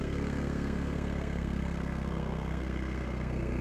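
Kawasaki KX250F's single-cylinder four-stroke engine running steadily at a light cruise while the bike is ridden, heard from the rider's own position.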